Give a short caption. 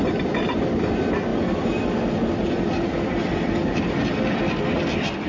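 Railroad cars rolling slowly past at close range: a steady rumble of steel wheels on rail, with the repeated clicking of wheels crossing rail joints.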